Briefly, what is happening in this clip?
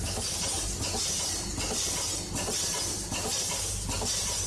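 Automatic hardware-parts counting and bagging machine running, cycling at about 76 bags a minute.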